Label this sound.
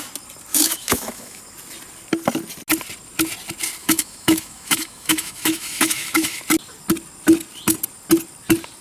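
wood chopping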